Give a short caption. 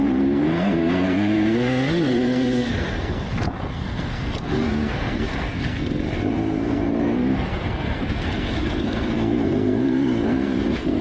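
Off-road dirt bike engine heard from the rider's helmet, revving up and down over and over as the throttle is opened and closed, with occasional knocks.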